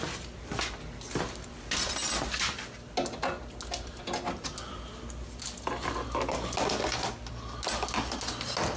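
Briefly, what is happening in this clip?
Small metal parts and a hand tool being set down and handled on a workbench.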